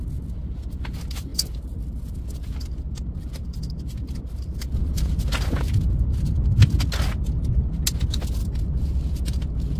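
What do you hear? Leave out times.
Scattered scrapes, taps and rustles of large paper sheets being handled, taped, drawn on with a marker against a steel ruler and cut with a craft knife, over a steady low hum.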